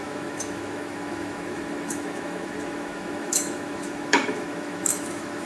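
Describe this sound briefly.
Steady hum of an induction cooktop heating a nonstick frying pan, with a few short knocks and scrapes of a wooden spatula stirring the cooking onions and tomatoes.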